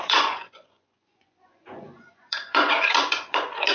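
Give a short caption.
Metal spoon stirring milky coffee in a ceramic mug, clinking against its sides in three quick bouts of rapid clinks with short pauses between.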